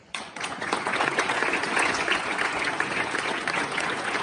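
Audience applause that breaks out suddenly about half a second in, then carries on as dense, steady clapping.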